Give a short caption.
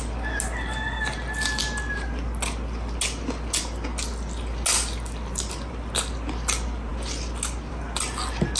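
Close mouth sounds of eating by hand.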